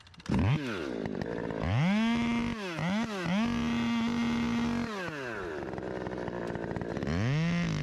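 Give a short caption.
Gas-powered top-handle chainsaw revved in a series of full-throttle bursts while cutting a maple stem. Each burst climbs to a high, flat pitch and falls back, and the pitch sometimes holds lower for a moment as the chain bites into the wood.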